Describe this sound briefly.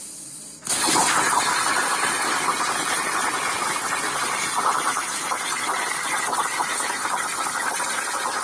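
Plasma arc from an Everlast 82i plasma cutter on an Arc Droid CNC torch, cutting steel plate. After a quieter hiss.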